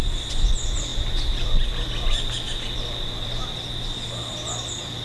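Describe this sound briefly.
Outdoor nature ambience: birds chirping in short paired notes over a steady high insect trill.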